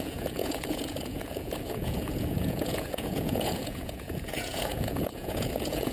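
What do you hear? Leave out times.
Mountain bike ridden fast over a dirt and rocky trail, heard from a helmet-mounted camera: a steady rumble of wind on the microphone and tyres on dirt, with frequent small clicks and rattles from the bike going over stones and roots.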